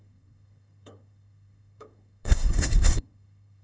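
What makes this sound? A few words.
clock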